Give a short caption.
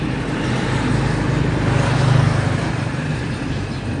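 A motor vehicle passes on the street below.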